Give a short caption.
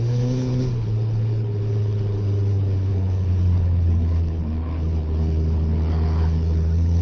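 Chevy S10 pickup's engine running hard in a low gear, heard from inside the cab.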